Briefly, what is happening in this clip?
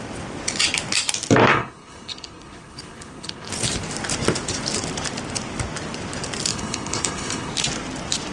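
Small scattered clicks and rustles of hands working glue-soaked jute twine, with a few sharper snips of scissors cutting the twine, three of them louder than the rest.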